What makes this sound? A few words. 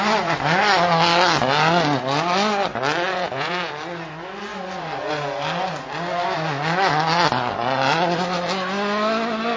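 rally car engine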